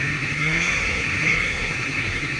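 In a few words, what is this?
snowmobile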